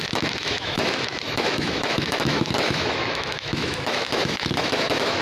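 Fireworks going off: a rapid, irregular string of sharp bangs and pops over a steady hiss, from ground fountains spraying sparks and aerial shells bursting overhead.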